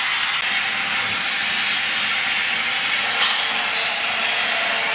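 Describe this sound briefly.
Sound-equipped H0 model diesel locomotives playing recorded diesel engine running sounds through their small on-board speakers.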